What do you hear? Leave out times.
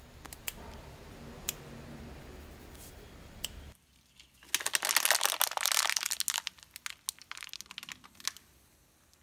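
Rubber ducks squeaking in high, wavering squeals as a car tyre presses them flat.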